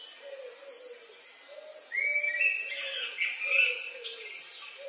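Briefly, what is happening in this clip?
Birds chirping and calling.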